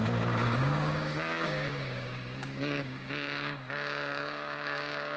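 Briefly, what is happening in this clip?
Historic rally car's engine at high revs on a snowy special stage, loudest as it comes near.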